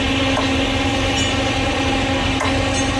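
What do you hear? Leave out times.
Mobile flash butt rail welding machine running loudly with a steady, even-pitched engine hum while the rail ends are flashed.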